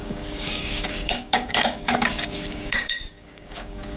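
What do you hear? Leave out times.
Steel clamping hardware on a milling machine table being handled: a serrated step block and strap clamp knocking and clinking against each other and the table. There are several sharp metallic clinks in small clusters, each ringing briefly.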